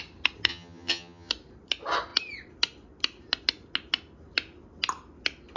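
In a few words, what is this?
clicks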